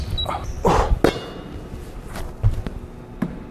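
A basketball bouncing on a hardwood court a few times, sharp thuds that echo in a large empty arena. The loudest comes about a second in.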